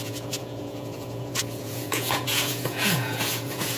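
Light clicks and taps of a plastic seasoning shaker being handled and shaken over a plastic bowl of sliced zucchini and squash, with a brief squeak just past the middle. A steady low hum runs underneath.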